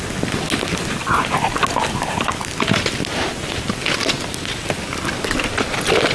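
Wood campfire crackling with sharp, irregular pops, while a dog moves about close by.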